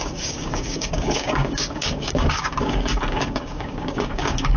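Irregular light clicks and taps, a few a second with a louder cluster about one and a half seconds in, from hands untangling and handling the thin cable of a USB endoscope camera.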